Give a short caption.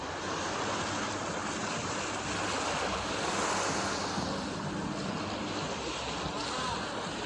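Seaside ambience.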